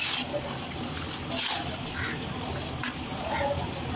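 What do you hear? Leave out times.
A spatula stirring chicken pieces in thick bhuna sauce in a black karai (wok), scraping and knocking against the pan several times.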